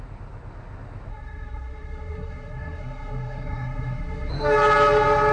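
A KAI CC206 diesel locomotive hauling a passenger train approaches with a low rumble that grows louder. About four and a half seconds in, its horn sounds loud and sudden as a greeting from the driver.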